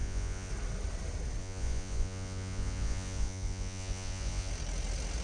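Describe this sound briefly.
Steady road-traffic noise from cars and a truck on the road: a low engine rumble with an even hiss over it.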